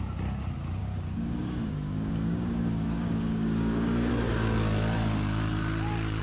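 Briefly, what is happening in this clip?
ATV engines running and revving hard under load during an off-road race.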